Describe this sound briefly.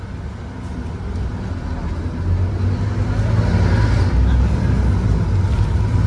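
Scania K230UB OmniLink bus's diesel engine heard from inside the saloon as the bus pulls away from a stop.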